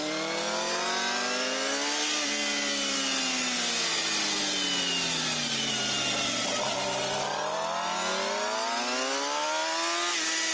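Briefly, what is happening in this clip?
Suzuki GSX-R750 inline-four with a Yoshimura R-11 slip-on exhaust at racing speed: the revs climb hard and fall away under braking again and again.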